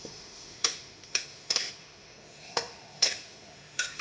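Metal spatula clinking and scraping against a stainless steel pan while stirring chopped onion in hot oil. There are irregular sharp clinks about every half second, over a faint sizzle.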